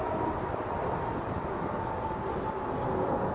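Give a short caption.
Airbus A380's four Rolls-Royce Trent 900 turbofans heard from below as it climbs after takeoff: a steady rushing jet noise with a whine that slowly falls in pitch.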